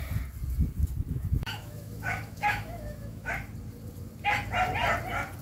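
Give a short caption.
A dog barking and yipping faintly in short bursts, over low wind rumble on the microphone.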